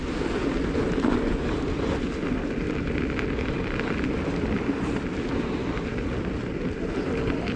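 Steady wind buffeting the microphone, a low rumbling noise, with a few faint clicks.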